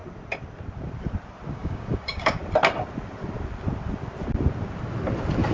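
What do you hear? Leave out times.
Wood lathe coasting down after being switched off.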